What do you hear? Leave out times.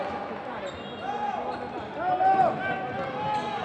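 A handball being bounced on an indoor court floor, with players' voices.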